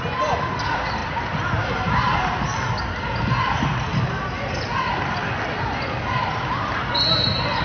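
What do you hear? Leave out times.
A basketball being dribbled and bounced on a hardwood court during play, a run of sharp knocks echoing in a large hall. Short high squeaks of sneakers on the floor come now and then, over the chatter of spectators.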